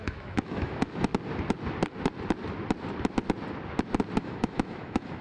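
Fireworks display with aerial shells bursting: a rapid, irregular string of sharp bangs over a continuous crackling wash, densest through the middle, with the bangs thinning out near the end.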